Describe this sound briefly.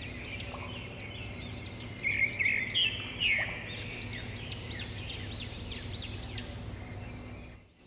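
Small birds chirping in repeated bursts of quick high chirps over a faint steady low hum.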